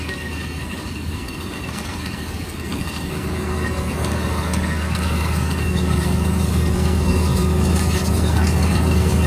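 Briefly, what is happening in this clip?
John Deere 4230 tractor's six-cylinder diesel engine running steadily under load, pulling an Aitchison no-till seeder through sod.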